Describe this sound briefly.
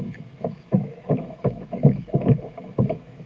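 Kayak being paddled through choppy water.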